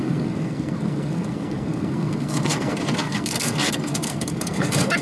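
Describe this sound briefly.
Inside a moving car's cabin: steady low engine and road rumble.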